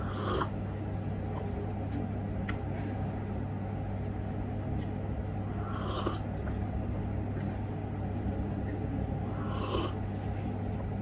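Three short sips of black tea from a small cup: one right at the start, one about six seconds in and one about ten seconds in, over a steady low hum.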